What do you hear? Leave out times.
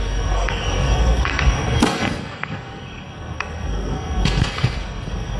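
Aerial fireworks shells bursting overhead.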